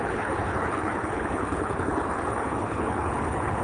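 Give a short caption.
Boeing CH-47 Chinook helicopter hovering low to land: its tandem rotors beat rapidly over the running turbine engines.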